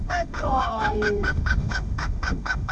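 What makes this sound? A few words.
gannet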